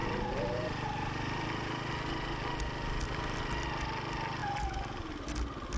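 Motorcycle engine running steadily while riding along a rough dirt road, with a few knocks from bumps about halfway through.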